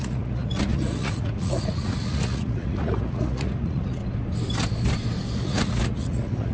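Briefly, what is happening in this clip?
Small robot modules' wheel motors and gears whirring and clicking in irregular bursts, over a steady low hum.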